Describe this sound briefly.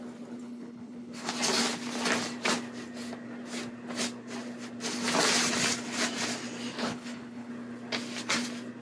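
Clothes and fabric packing cubes being handled and packed.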